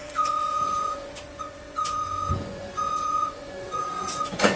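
Forklift backup alarm beeping about once a second over a steady hum, with a clatter near the end.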